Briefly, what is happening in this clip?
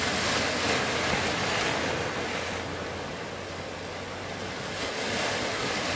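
Large ocean waves breaking and washing in heavy surf, rising and falling in surges.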